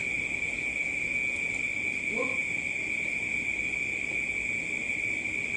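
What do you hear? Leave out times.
Insects trilling steadily at one high pitch throughout.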